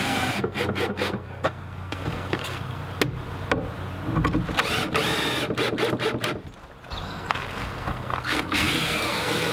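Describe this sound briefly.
Cordless drill driving screws into rough-sawn lumber trim, the motor running in several long runs whose pitch rises and falls as each screw goes in.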